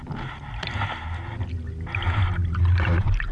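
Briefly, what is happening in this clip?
Raw underwater camera sound of a spearfisher in the sea: water rushing and gurgling against the camera housing, with sharp knocks and scrapes of gear, as he swims, surfaces and handles a speared fish on the spear shaft.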